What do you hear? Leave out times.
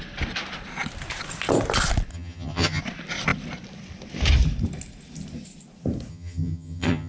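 Irregular knocks, thumps, scrapes and rustling as someone moves about on a straw-bedded barn floor, handling the camera and a lead rope.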